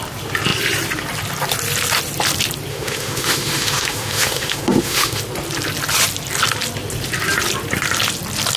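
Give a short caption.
Wet squelching and irregular small clicks of cooked fish and vegetables being mashed and mixed together by hand for a bhorta.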